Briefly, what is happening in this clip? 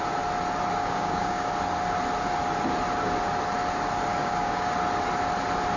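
Mugunghwa passenger train running uphill, heard inside its last coach: a steady rumble of wheels on rail with a steady whine over it, and a few faint clicks.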